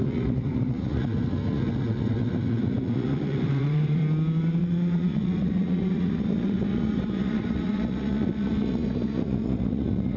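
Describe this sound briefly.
Racing kart engine heard onboard at full race pace, its pitch climbing as it accelerates and falling as it slows for the corners, several times over.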